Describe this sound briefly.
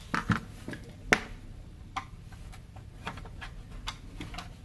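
Light clicks and knocks of plastic and sheet-metal parts being handled and pushed together as a sandwich toaster's switch is worked into its housing.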